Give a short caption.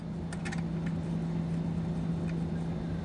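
Steady mechanical hum from background machinery.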